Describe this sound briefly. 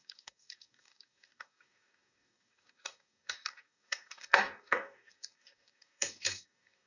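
Plastic parts of a battery-powered toy train engine clicking and knocking as it is taken apart: the body shell is pulled off the chassis and the pieces are handled and set down on a hard shelf.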